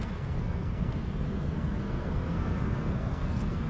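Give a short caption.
Steady road traffic noise, with vehicle engines running close by.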